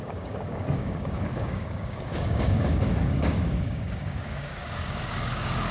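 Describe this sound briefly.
Heavy diesel trucks running past.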